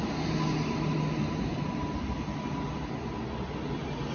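Passenger train running slowly past the platform: a steady low rumble of the train with a faint thin whine over it.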